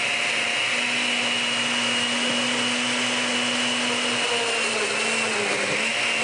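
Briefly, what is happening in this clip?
Osterizer 8-speed blender with a metal-on-metal drive running loud, blending pineapple pieces into a thick mix.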